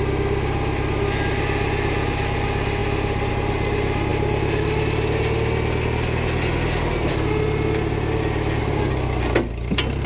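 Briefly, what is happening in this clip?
Old front-loader tractor's engine running steadily.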